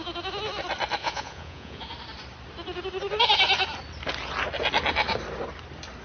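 Goats bleating: three long, quavering bleats in a row.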